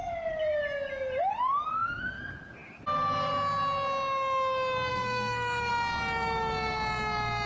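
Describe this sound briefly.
Fire engine siren wailing: it falls, rises again.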